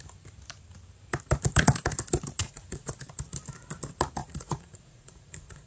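Typing on a 2012 MacBook Pro's scissor-switch laptop keyboard: a run of quick key clicks. They come sparse at first, turn rapid and louder from about a second in, and thin out again near the end.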